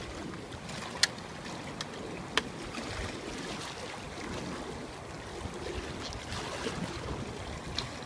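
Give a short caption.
Sea water washing against jetty rocks, with wind on the microphone, as a steady even noise.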